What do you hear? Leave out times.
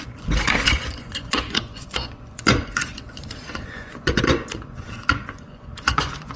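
Irregular clicks, knocks and rattles of hard plastic being handled: a scooter's front cowl and its plastic clips being worked loose by hand. The clicks are spaced unevenly, some sharp and loud, with soft rubbing in between.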